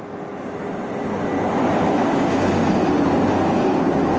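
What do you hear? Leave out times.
Northern Class 195 diesel multiple unit running through a station.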